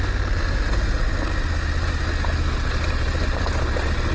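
BMW F850GS Adventure's parallel-twin engine running with a steady low drone while the bike rolls along a gravel track, with a few faint ticks about three seconds in.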